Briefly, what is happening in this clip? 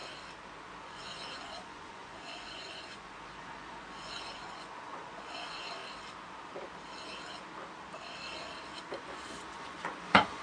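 Knife blade stroked repeatedly along a hand-held sharpening bar.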